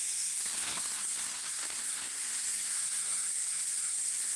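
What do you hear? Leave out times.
Plasma torch of a CNC plasma cutting table cutting steel sheet: a loud, steady hiss of the plasma arc and its gas jet.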